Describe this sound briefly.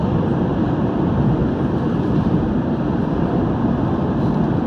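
SBST C951 (Bombardier Movia) Downtown Line metro train running through a tunnel, heard from inside the front car: a steady, dense rumble of wheels and running gear.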